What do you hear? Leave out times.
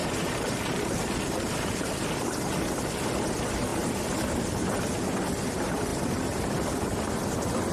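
Antique apple cider mill running, driven by a steam engine.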